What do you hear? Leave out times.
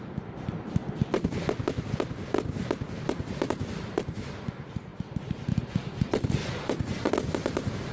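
Big Cat Frenzy 216-shot firework cake firing with salute effects.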